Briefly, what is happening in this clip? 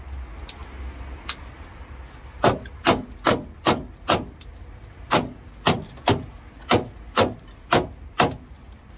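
Hammer blows on the rust-rotted steel sill and wheel arch of a Talbot Express campervan.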